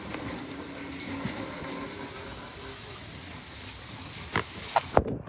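Keikyu 1000-series electric train passing close by, a steady rumble of wheels on rail with a hum from the running gear. Near the end come three sharp knocks, then the sound drops away suddenly.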